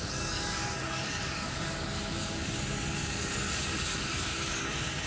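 A steady hum over constant background noise, with no distinct knocks or changes.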